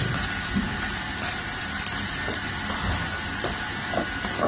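Sliced vegetables sizzling in oil in a nonstick wok while being stirred, with scattered light scrapes and taps of the stirring spatula against the pan and one sharper tap near the end.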